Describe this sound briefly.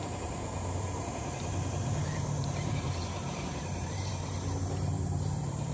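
Radio-controlled scale rock crawlers' electric motors and geared drivetrains whining and changing pitch as they crawl up a granite slab, with a few sharp clicks and knocks of tyres and chassis on the rock. A steady high-pitched drone runs underneath.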